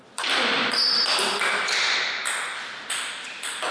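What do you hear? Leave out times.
Table tennis rallies: the celluloid-type ball clicks sharply off the bats and bounces on the table in quick runs of clicks, with short lulls between points.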